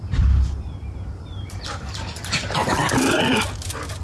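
A dog vocalizing: a rough, pitched sound of about a second near the end, with a short low thump about half a second in.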